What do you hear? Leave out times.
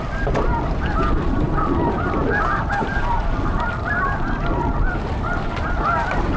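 A dense, unbroken chorus of snow goose calls: many high, yelping honks overlapping one another, over a steady low rumble.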